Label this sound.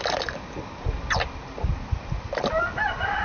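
rooster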